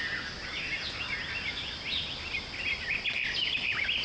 TaoMi 綠屋民宿, Nantou County - Early morning
Crowing sounds, Bird calls, Frogs chirping, Early morning
Zoom H2n MS+XY
Nantou County, Taiwan